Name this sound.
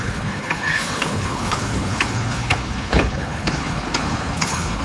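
footsteps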